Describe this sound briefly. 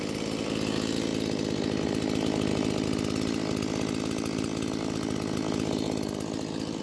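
Stihl MS180 two-stroke chainsaw running just after starting: it idles steadily.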